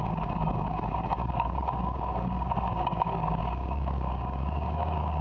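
Electric race car with a DC drive motor running at low speed: steady motor and drivetrain whine over low road and wind rumble.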